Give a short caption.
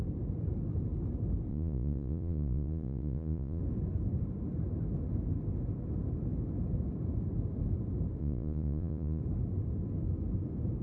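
Steady low rumble inside the cabin of an Airbus A321 taxiing, from its IAE V2500 engines at low thrust and the airframe rolling on the taxiway, with no spool-up.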